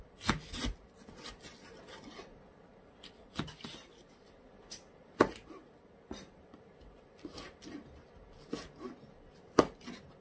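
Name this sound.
knife chopping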